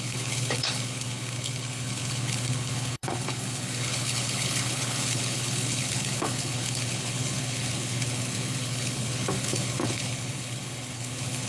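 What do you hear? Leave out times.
Potato pancake frying in oil in a nonstick frying pan: steady sizzling with fine crackling, broken by a few sharp clicks.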